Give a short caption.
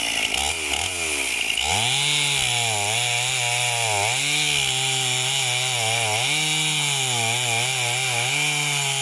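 Two-stroke chainsaw engine running, its revs rising and falling in several swells.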